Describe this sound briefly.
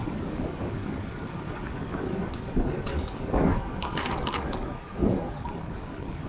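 Wind buffeting a moving camera's microphone over steady road and traffic noise while riding along a street.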